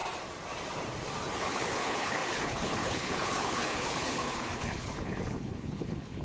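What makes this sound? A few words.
train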